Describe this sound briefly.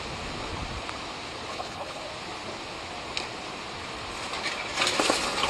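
Hurricane wind and driving rain in a steady rush.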